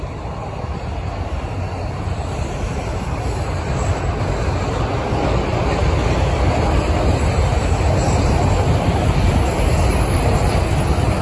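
Empty autorack freight cars rolling past on the track: a steady rumble of wheels on rail that grows gradually louder.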